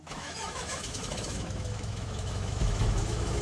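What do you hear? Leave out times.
Single-engine light aircraft's piston engine being started, heard from inside the cabin: a few clicks.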